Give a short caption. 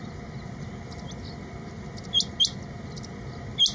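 Male rain quail calling.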